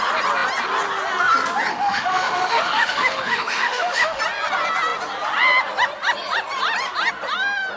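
An audience laughing, many voices overlapping in a sustained wave of laughter.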